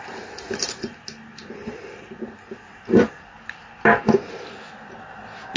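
A glass perfume bottle with a metal atomizer top being handled on a paper-covered table: a handful of short, scattered knocks and taps, the loudest about four seconds in.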